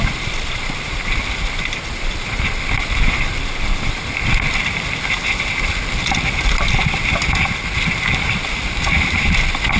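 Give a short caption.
Mountain bike riding down a dirt singletrack: a steady rumble from the tyres on the trail, with irregular knocks and rattles as the bike goes over bumps, picked up through a camera mounted on the handlebars.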